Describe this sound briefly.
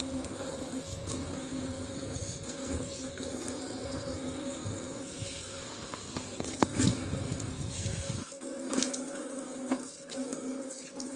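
Water running from a tap into a sink while hands splash it onto a face, rinsing off a homemade face pack, with many small splashes.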